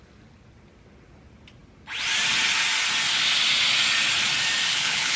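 Dyson Airwrap hair styler with a curling barrel attached, switched on about two seconds in after a faint click: its motor blowing a loud, steady rush of air that holds constant.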